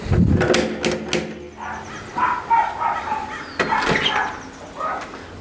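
Knocking on a front door: three sharp knocks about half a second in, followed by fainter, uneven sounds until the door is answered.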